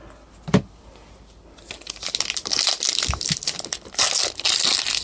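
A Pokémon booster pack's foil wrapper crinkling loudly as it is handled and torn open, starting about one and a half seconds in. Two light taps come before it.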